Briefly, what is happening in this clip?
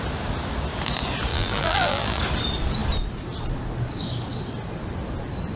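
Woodland birds chirping and calling, with short scattered calls over steady low background noise.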